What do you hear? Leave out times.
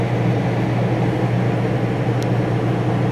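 Truck camper's air conditioner running: a steady low hum under an even rush of air.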